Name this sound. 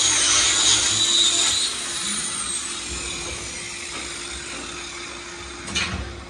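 angle grinder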